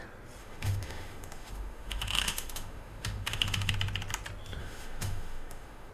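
Typing on a computer keyboard: scattered keystrokes, with a quick run of them around the middle.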